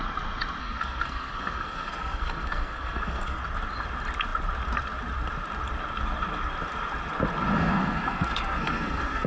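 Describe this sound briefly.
Underwater sound picked up through a diver's camera housing: a steady faint hum with low gurgling rumbles of scuba exhaust bubbles.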